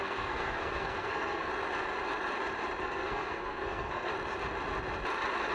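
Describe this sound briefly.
A small boat motor running steadily with a whine, over splashing water and rumble on the microphone.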